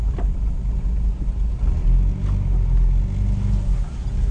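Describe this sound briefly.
Inside the cab of a 1995 Toyota Land Cruiser KZJ78 as it drives a rough dirt track.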